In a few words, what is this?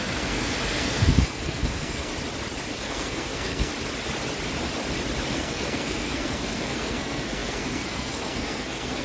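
rain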